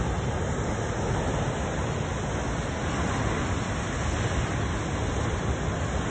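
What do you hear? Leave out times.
Ocean surf breaking over a rocky reef shelf onto the beach, a steady wash of waves, with wind rumbling on the phone's microphone.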